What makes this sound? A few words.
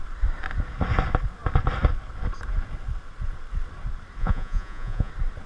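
camera handling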